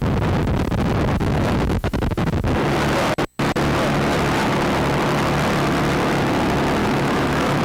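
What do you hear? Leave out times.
P-51 Mustang's Merlin V-12 engine running on the ground with its propeller turning, a loud steady drone.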